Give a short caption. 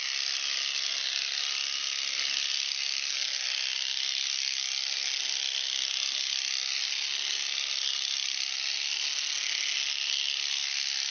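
Electric shearing handpiece running steadily, its reciprocating cutter clipping through alpaca fleece with an even, high-pitched buzz.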